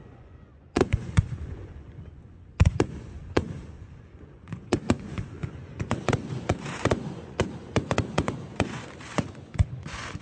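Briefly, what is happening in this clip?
Aerial firework shells bursting.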